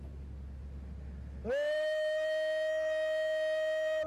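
A bugle sounds one long note, scooping up into pitch a little under two seconds in and then held steady for over two seconds.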